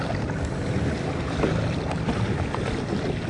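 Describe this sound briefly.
Steady wind and water noise aboard a sailboat, with wind rushing over the microphone.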